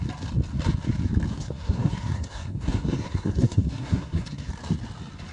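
Hands stirring and rubbing small shellfish in a stainless steel bowl: a continuous irregular clatter and scrape of shells knocking against each other and against the metal.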